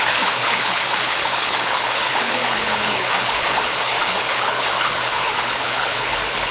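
Chicken pieces frying in a deep layer of hot oil: a steady sizzle, with a low steady hum underneath.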